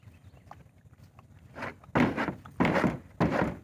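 A horse feeding at a plastic feed trough, with repeated sharp knocks at the trough, about one and a half a second, starting about two seconds in after a quieter start.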